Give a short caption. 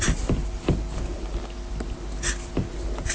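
Marker pen writing digits on a board.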